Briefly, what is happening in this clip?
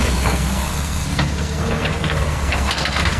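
Cat hydraulic excavator's diesel engine running steadily while its steel bucket scrapes and drags through crushed gravel.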